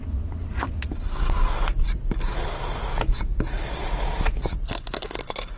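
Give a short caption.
Close-miked kinetic sand being scraped and cut with metal tools: gritty scraping and fine crackling of the sand.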